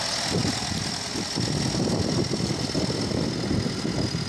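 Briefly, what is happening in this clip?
Ford 7610 four-wheel-drive tractor's four-cylinder diesel engine running as the tractor drives about, growing louder as it comes closer. A high whine shifts up and down in pitch, and there are several short louder surges.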